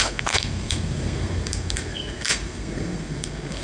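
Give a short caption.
Small objects being handled: a few sharp clicks and taps.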